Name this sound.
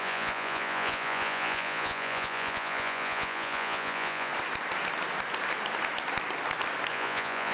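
applause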